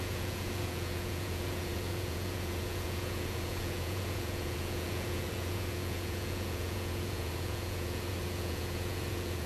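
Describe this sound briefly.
Piper PA-28 Archer's four-cylinder Lycoming engine and propeller droning steadily at cruise power, heard inside the cabin as a low, even hum.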